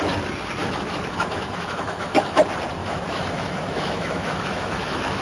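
Freight hopper wagons rolling slowly past on the rails, a steady low rumble with two sharp knocks in quick succession about two seconds in.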